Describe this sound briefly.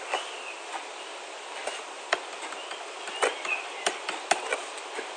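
Stylus tapping and scraping on a drawing tablet while a structure is drawn.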